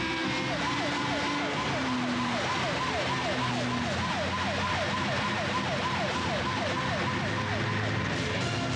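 Police siren wailing in quick repeating falling sweeps, about three a second, dying away near the end.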